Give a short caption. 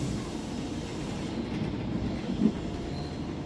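Interior noise of a Mercedes-Benz OC500LE bus under way.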